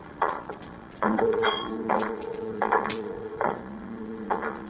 Camp Exodus - Balz is playing the tapes at the Camp Exodus
camp exodus is a performative architecture, a temporary laboratory, an informative space station in the format of a garden plot.
orientated on the modular architectures and "flying buildings", the camp exodus compasses five stations in which information can be gathered, researched, reflected on and reproduced in an individual way. the camp archive thus serves as a source for utopian ideas, alternative living concepts, visions and dreams.
Balz Isler (Tapemusician) was invited to experiment with Gordon Müllenbach (Writer).
2 August, ~17:00